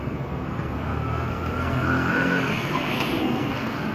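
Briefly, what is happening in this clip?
A motor running with a steady low drone.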